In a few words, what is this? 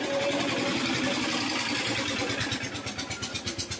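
motorcycle engine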